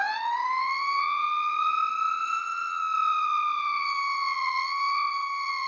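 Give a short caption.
Fire engines responding, blowing several long blasts on their deep air horns over a siren whose wail rises and falls slowly, with a few short upward blips.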